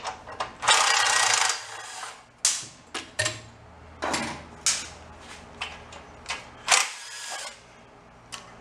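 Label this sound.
cordless driver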